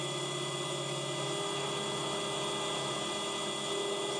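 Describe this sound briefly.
Mill-drill spindle running steadily, cutting graduation lines into an aluminium ring with a small end mill.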